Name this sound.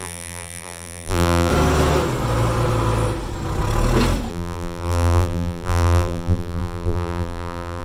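backhoe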